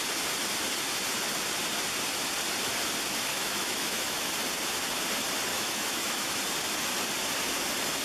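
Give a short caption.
A waterfall's steady, even rush of falling water.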